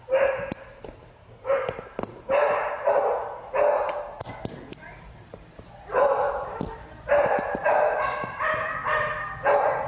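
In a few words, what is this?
dog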